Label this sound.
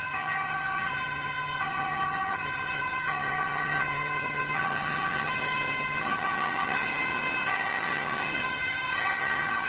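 siren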